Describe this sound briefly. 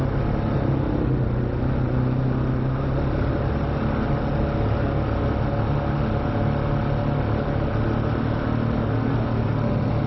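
Single-cylinder supermoto motorcycle engine running at a steady speed, heard from on board the bike.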